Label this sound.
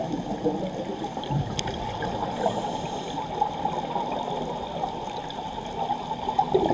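scuba bubbles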